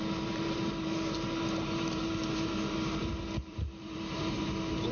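Steady rushing noise with a constant hum from an open microphone and sound system, dropping out briefly about three and a half seconds in.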